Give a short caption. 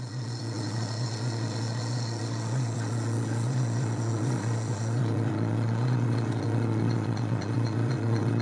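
Atlas 12-inch metal lathe running with a steady motor hum while a 3/4-inch twist drill cuts into a grade 8 steel bolt in the chuck.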